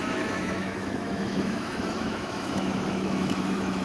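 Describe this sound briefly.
Caterpillar excavator's diesel engine running under working load, its note rising and falling as the hydraulics move the bucket.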